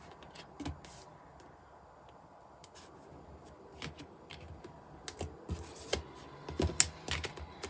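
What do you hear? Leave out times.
Light taps, clicks and rustles of card and double-sided tape being handled and pressed down on a craft mat.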